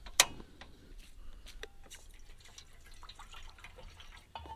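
Water dripping and trickling, with a sharp click just under half a second in and scattered smaller ticks and plinks.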